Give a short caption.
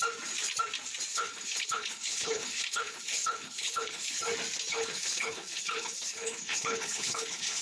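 Old black diesel engine running under load on a belt drive to a wood-cutting machine.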